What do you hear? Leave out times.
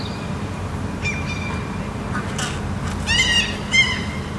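Short, pitched bird calls repeat over a steady low rumble of background traffic.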